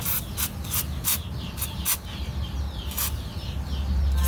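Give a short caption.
Aerosol spray can of paint remover hissing in about ten short spurts through its straw nozzle, with a low rumble underneath.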